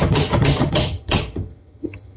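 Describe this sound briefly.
1960s Royal Tab-O-Matic manual typewriter being typed on.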